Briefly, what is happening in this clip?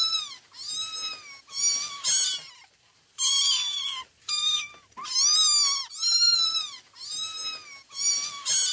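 A cat meowing over and over.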